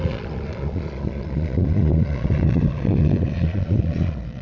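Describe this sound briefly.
Wind buffeting the microphone.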